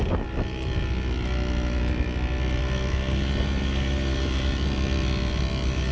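Classic Vespa scooter's two-stroke engine running steadily under way.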